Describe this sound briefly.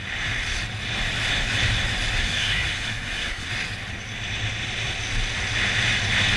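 Skis carving and scraping over firm, packed snow at speed, a steady hiss that grows louder in stretches, with wind rumbling on the microphone.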